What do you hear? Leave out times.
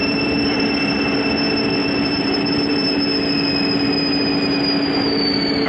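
Mori Seiki MV-40 CNC vertical machining center running with a steady hum.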